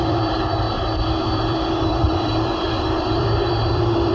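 Boeing 747 taxiing, its four jet engines running with a steady roar, a high whine and a low hum; the hum edges up in pitch near the end.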